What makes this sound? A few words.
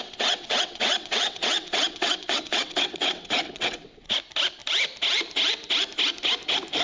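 drill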